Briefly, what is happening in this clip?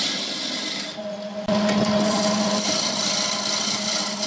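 Wood lathe running with a steady hum while a hand-held turning chisel cuts into the spinning wood blank, throwing off shavings.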